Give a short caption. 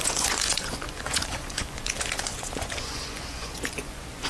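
Close-up mukbang eating sound: biting into a large Burger King Red King Crab Whopper.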